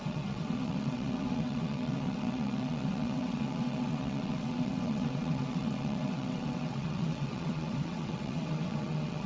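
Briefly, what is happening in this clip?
Homemade CO2 laser cutter running while cutting 1/4-inch acrylic: a steady low hum.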